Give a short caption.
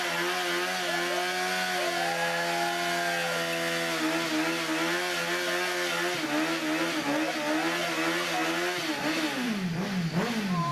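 Sport motorcycle engine held revved in a burnout, the rear tyre spinning on the spot.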